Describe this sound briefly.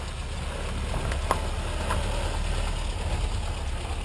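Small pickup truck driving up a dirt road, its engine rumble and tyre noise growing louder as it approaches and passes, with a few sharp clicks along the way.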